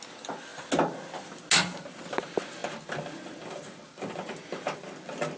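Scattered small clicks and taps of a Torx screwdriver being handled and set against the metal top panel of a front-load washing machine, the loudest a sharp click about one and a half seconds in.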